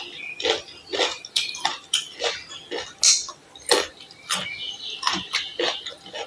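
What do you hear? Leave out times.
A person chewing food close to the microphone.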